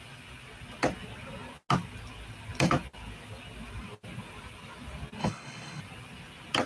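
A handful of short, sharp clicks at irregular intervals over faint room tone, the loudest a quick double click about three seconds in.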